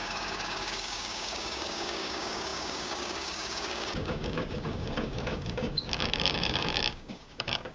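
Clarke 4-inch belt / 6-inch disc sander running with a laminated hardwood block pressed against the moving belt to sand its edges. The sound changes about four seconds in, turns harsher and higher for about a second near the two-thirds mark, then breaks up near the end.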